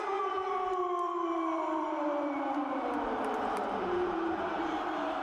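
A football commentator's drawn-out goal cry: one long held shout that slides slowly down in pitch over about five seconds, with crowd noise underneath.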